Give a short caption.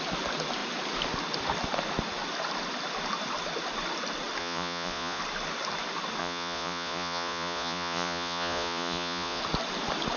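A small rocky pocket-water stream running steadily over stones, a constant rush of flowing water.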